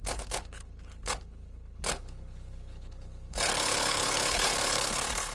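Loud bass from a 10-inch PowerBass subwoofer playing in a car's trunk, heard at the rear of the car. The trunk lid and licence plate rattle in short bursts, then buzz continuously from about three and a half seconds in.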